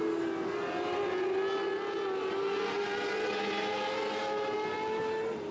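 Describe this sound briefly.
Several 600cc micro sprint cars racing, their motorcycle engines running at high revs, the overlapping engine notes rising and falling as the cars lift and accelerate through the turns.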